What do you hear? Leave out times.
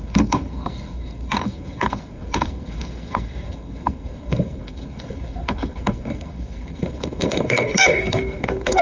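Light, scattered clicks and taps as painting tools and paper are handled on a tabletop.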